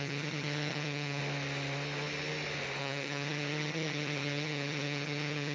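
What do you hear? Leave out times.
Motor and propeller of a small remote-controlled aircraft heard from its onboard camera.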